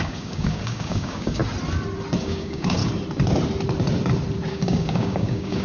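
Hoofbeats of a horse cantering on the sand footing of an indoor arena, a string of dull, irregular thuds.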